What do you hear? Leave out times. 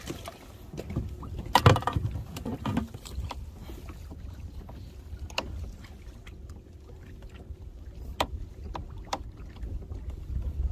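Wind on the microphone and water moving around a pedal kayak's hull as a low steady rumble.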